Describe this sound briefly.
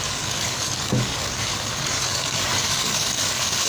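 Sliced onions and ginger-garlic-green chilli paste sizzling in hot oil in a non-stick wok while being stirred with a spatula.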